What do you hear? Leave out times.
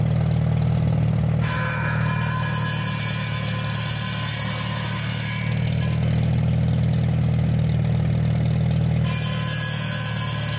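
International Harvester tractor engine running steadily at a constant speed, driving a freshly sharpened buzz saw.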